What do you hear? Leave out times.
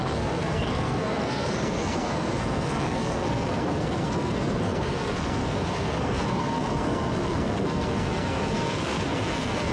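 B-52H bomber's Pratt & Whitney TF33 turbofan engines starting up: turbine whines rising in pitch as the engines spool up, over a building rush of jet noise.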